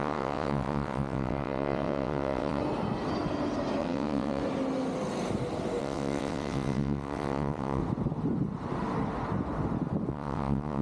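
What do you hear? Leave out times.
Busy road traffic passing close by, a continuous rush of engines and tyres. Early on, one passing engine's hum falls slowly in pitch as it goes by.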